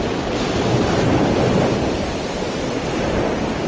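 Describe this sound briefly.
Waves washing in.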